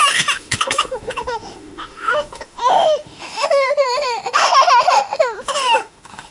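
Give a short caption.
A young child's high-pitched voice laughing and babbling in many short bursts, with brief pauses in between.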